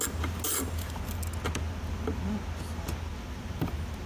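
Socket ratchet working a 7 mm bolt loose: two short bursts of ratchet clicking in the first second, then a few single light clicks.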